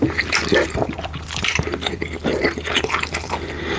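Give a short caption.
Close-miked chewing and wet mouth sounds of eating gravy-covered egg noodles and green beans, mixed with clicks and scrapes of a metal fork on the wooden board.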